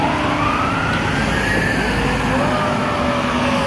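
Fire truck siren wailing in a slow rise and fall, heard from a distance as the truck drives away, over the noise of passing car traffic.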